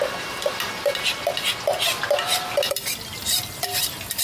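Metal utensil clinking against a metal bowl or pan in a steady rhythm, a little over two ringing strikes a second, then looser, quieter clatter in the last second or two.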